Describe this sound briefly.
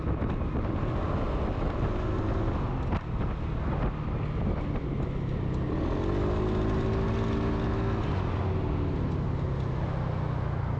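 Peugeot Speedfight 4 125 scooter's single-cylinder four-stroke engine running at cruising speed under heavy wind rush on the microphone.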